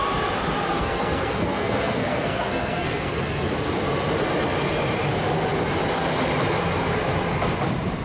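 Class 323 electric multiple unit passing close at speed: a loud, steady rush of wheels on the rails and running gear, with faint high wheel squeal. The sound cuts off suddenly near the end.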